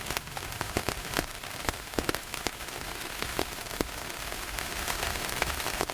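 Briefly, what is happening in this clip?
Steady heavy rain, a dense hiss packed with many sharp taps of drops striking close surfaces.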